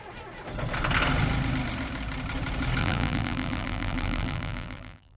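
An engine starting and running, swelling about half a second in and dying away shortly before the end.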